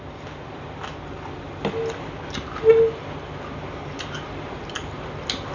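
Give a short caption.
Close-up crunching and chewing of raw, crisp vegetables.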